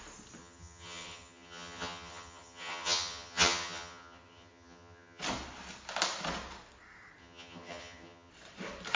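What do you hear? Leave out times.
Large flat cardboard box being worked open by hand: a run of irregular scraping and tearing rasps from the cardboard and its packing tape, with rustling in between.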